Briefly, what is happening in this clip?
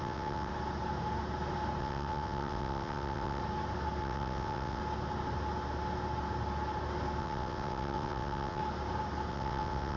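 Cessna 172's piston engine and propeller running steadily in cruise flight, heard inside the cockpit as an unbroken drone with a constant high tone over a low rumble.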